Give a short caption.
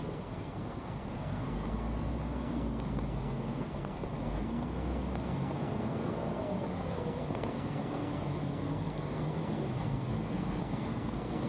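Muddy rainwater rushing steadily over a concrete edge into a flooded drain channel, with heavy rain falling on the water.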